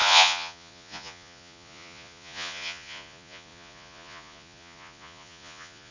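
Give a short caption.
Small workbench handling sounds: scattered light clicks and taps as a loose plywood plate is pressed back into a balsa glider wing and pinned while it is reglued.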